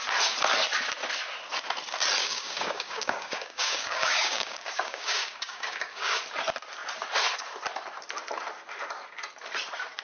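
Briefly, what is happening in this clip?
Stiff, coated aircraft fabric being torn and peeled off a biplane wing's ribs: continuous crackling and crinkling with frequent sharp rips.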